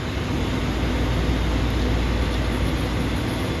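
Steady background hiss with a faint low hum, like room noise from an air conditioner or fan; no separate servo movement stands out.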